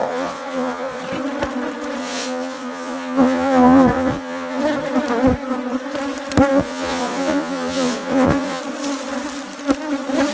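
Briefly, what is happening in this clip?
Honeybees buzzing in numbers around an opened hive, a steady drone that rises and falls a little in strength. Scattered short knocks and clicks cut through it as the hive is worked with the smoker and hive tool.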